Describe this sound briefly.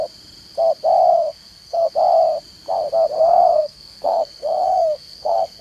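Spotted doves cooing.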